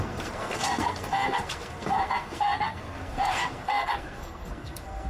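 A frog croaking in two-note calls, three pairs about a second apart, each note short and clearly pitched.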